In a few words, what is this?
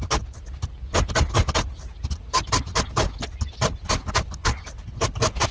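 chain file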